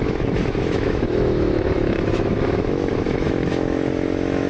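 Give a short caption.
Bored- and stroked-up Yamaha Vixion's single-cylinder four-stroke engine and exhaust running under way, mostly at steady revs.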